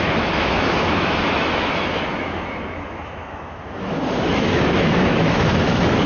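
Shinkansen bullet trains passing at high speed on a viaduct. The rushing noise of an E2-series train on the far track fades away. About four seconds in, a louder, steady rush with a deep rumble sets in as an E4-series Max double-decker passes close by.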